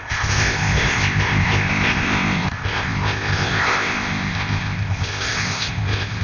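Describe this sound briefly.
Motorcycle engine started without the key, its black-and-white ignition wire disconnected.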